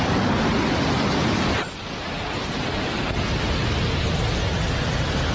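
Loud, steady rush of wind buffeting the microphone of a camera flying at wingsuit speed. It drops suddenly about one and a half seconds in, then builds back up.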